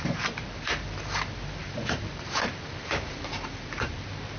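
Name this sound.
playing cards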